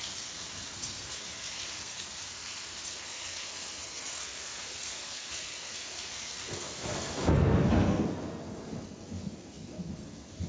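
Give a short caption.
Heavy rain falling steadily on a screened pool enclosure and pool.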